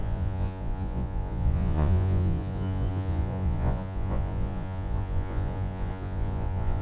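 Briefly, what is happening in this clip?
Engine and running noise of an RV rig heard from inside the cab as it moves into a parking spot, a steady low rumble.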